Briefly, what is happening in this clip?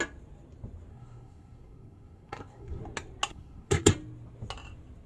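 Wire whisk scraping fast against a stainless steel mixing bowl, mixing egg yolks and meringue.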